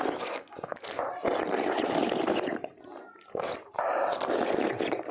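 Several people slurping and sucking curd (yogurt) straight off plates with their mouths, no hands. It comes in long, wet, noisy stretches of a second or more, with short breaks between.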